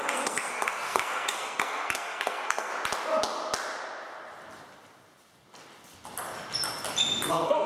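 Table tennis ball clicking off bats and the table, several sharp ticks a second, over voices echoing in a sports hall. The sound fades down a little over four and a half seconds in, then comes back with raised voices near the end.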